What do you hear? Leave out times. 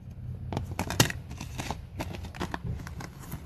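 Plastic DVD cases being handled: quiet scattered clicks and rustles of the cases.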